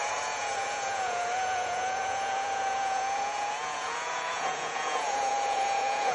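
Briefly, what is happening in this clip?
Atlas 80-volt battery chainsaw cutting through a log round, its electric motor whine wavering and dipping in pitch as the chain works under load.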